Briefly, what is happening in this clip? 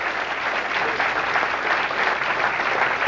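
Audience applauding a strike in bowling, a dense steady clatter of clapping.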